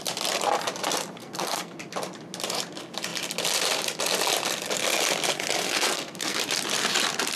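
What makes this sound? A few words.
plastic bag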